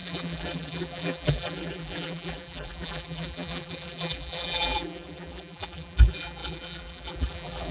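Cotton cloth rubbed briskly by hand over a polished aluminium engine cover, buffing off metal polish: a faint, rapid rubbing, with a light knock about a second in and a louder one about six seconds in as the cover is handled.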